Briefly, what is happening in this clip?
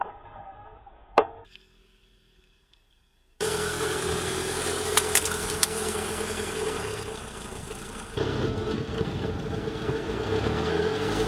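A car's engine running as its tyre rolls over liquid-filled balloons.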